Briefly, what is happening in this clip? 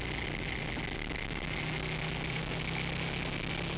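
Motorcycle engine running on the move.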